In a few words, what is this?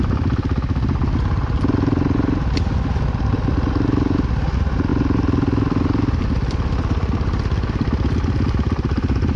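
dirt bike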